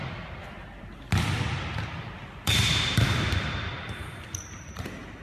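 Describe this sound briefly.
A volleyball being struck in a passing drill.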